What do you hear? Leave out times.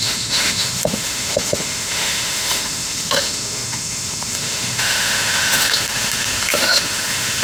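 Crickets stir-frying with chili and herbs in a wok over a wood fire.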